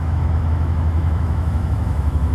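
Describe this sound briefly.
Distant thunder rumbling on and on from a thunderstorm, a deep low rumble that swells and eases without letting up.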